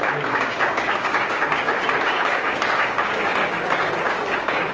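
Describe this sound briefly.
Audience applauding after a speech: many hands clapping in a dense, steady patter.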